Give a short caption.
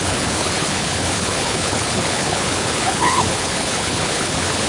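A waterfall rushing loudly and steadily, an even wash of noise across all pitches.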